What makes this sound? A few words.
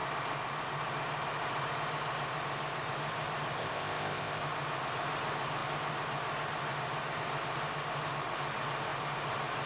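diesel railcar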